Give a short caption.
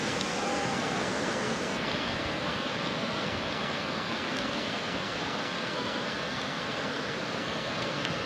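Heavy surf from a hurricane swell breaking on a beach: a loud, steady rush of crashing and churning water.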